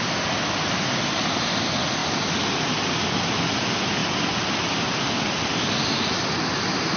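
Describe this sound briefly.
Rushing water at a river weir.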